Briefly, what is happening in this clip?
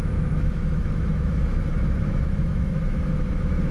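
Cessna 206 Stationair's piston engine and propeller running in a steady drone, heard inside the cabin on approach to landing.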